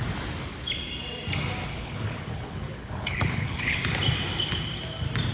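Basketball game on a hardwood gym court: a basketball being dribbled with repeated thumps, and sneakers squeaking on the floor in several short, high squeals, most of them in the second half.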